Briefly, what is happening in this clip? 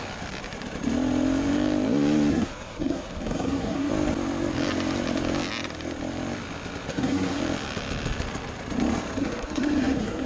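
Husqvarna TE250 dirt bike engine revving up and down under changing throttle while being ridden, its pitch rising and falling again and again, with brief drops where the throttle closes.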